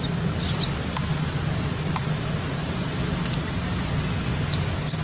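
Steady low hum of traffic and vehicle engines, with a few brief high-pitched squeaks over it, the loudest about five seconds in.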